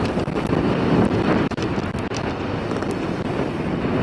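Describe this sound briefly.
Wind buffeting a helmet-mounted camera's microphone during a downhill ski run, mixed with the steady hiss of skis on packed snow, and a couple of sharp clicks.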